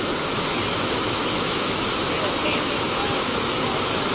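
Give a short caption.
River water running steadily: an even, unbroken rushing hiss with no breaks or changes.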